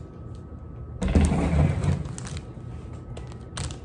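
Handling noise: a rustling scuffle about a second in, then a few light knocks near the end as a plastic Gatorade bottle is set down on the table.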